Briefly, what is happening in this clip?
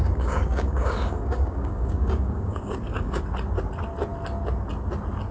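Close-miked chewing of a fresh rice-paper spring roll filled with shrimp, crab stick, cucumber, carrot and lettuce.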